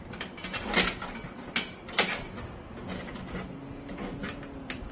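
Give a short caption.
Irregular sharp clicks and knocks, about a dozen, as cables and plastic connectors are handled and fitted inside a PC case during cable management.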